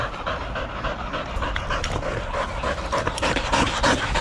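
Several dogs panting after running and fetching, a steady run of quick, breathy huffs.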